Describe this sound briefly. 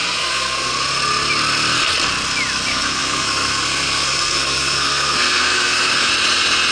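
Honda Super Cub's small single-cylinder four-stroke engine pulling away.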